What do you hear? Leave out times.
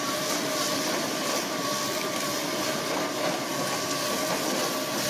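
JCB JS200 LC hydraulic excavator working a log grapple: its diesel engine runs steadily under a constant whine, with a few short knocks as eucalyptus logs are gripped and set down.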